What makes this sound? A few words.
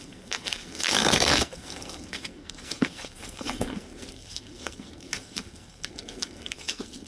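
packaging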